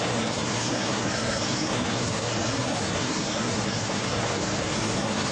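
Sheet-fed paper shopping bag machine running at production speed, its rollers and drive giving a steady, even mechanical noise with a faint low hum.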